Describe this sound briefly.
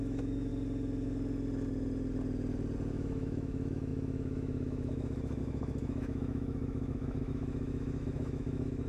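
KTM 1090 Adventure R's V-twin engine running at a steady, even pitch while the bike is ridden, with slight rises and falls in revs. A few light knocks and rattles come through it.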